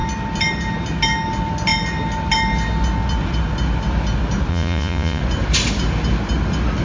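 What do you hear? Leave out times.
Railway crossing's mechanical bell ringing in steady, evenly spaced strokes, over a low diesel rumble that grows as two CN locomotives approach and pass through the crossing.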